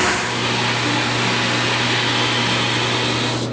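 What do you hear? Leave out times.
Steady spraying hiss from a nozzle.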